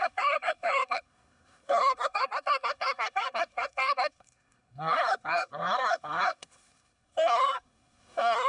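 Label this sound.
goose call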